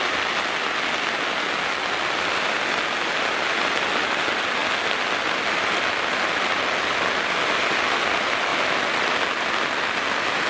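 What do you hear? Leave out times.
Heavy downpour of rain: a steady, even rush that does not let up.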